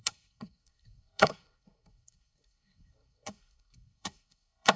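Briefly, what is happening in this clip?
Repeated chopping strikes of a blade on wood.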